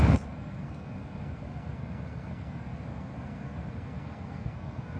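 Wind buffeting the microphone: a loud rush of noise that cuts off abruptly about half a second in, then a steady low rumble.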